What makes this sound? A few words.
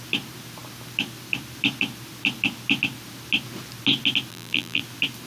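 stylus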